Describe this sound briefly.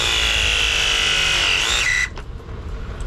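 Powered pipe press tool crimping a copper press fitting.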